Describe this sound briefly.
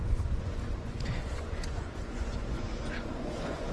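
A motor vehicle driving past on the street: a low rumble.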